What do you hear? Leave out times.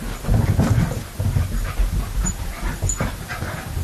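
A wire fox terrier and a puppy playing, with quick panting and short, irregular bursts of play noise.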